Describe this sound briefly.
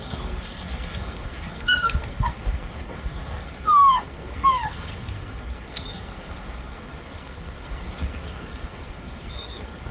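Mixed-breed puppy whimpering.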